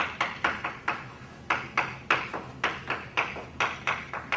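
Chalk writing on a blackboard: a quick, irregular run of sharp taps, about three or four a second, as each letter stroke strikes the board.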